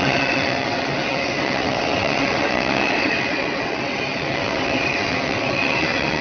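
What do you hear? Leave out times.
Container well cars of a long intermodal freight train rolling past close by: a steady loud rumble of steel wheels on rail, with a wavering high squeal from the wheels over it.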